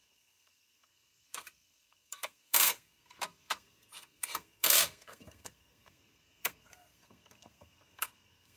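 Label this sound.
ratchet wrench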